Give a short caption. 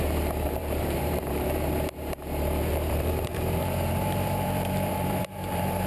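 Yamaha Rhino side-by-side's engine running under load on a dirt trail, its pitch rising and falling as the throttle changes, with a few sharp knocks from the machine jolting over bumps.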